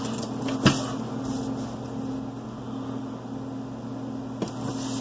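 Steady low electrical hum, with faint handling noise as a paper worksheet is moved, and one sharp click about a second in and a softer one near the end.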